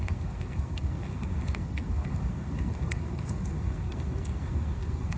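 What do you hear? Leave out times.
Black squirrel gnawing a peanut held in its paws: small, irregular crunching clicks, close up, over a low steady rumble.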